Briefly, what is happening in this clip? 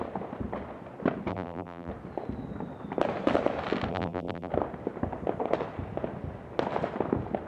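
Many fireworks going off at once, a near-constant run of overlapping pops and bangs, with stretches of denser crackling.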